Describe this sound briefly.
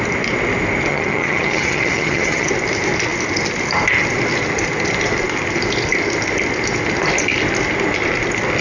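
Hot oil sizzling and crackling as breaded rice-and-chicken rolls deep-fry in a pan, a steady hiss scattered with small pops.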